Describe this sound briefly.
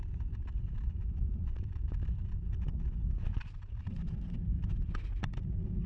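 Bicycle riding along a paved road, heard from a bike-mounted camera: a steady low rumble of wind and tyre noise on the microphone, with scattered clicks and rattles.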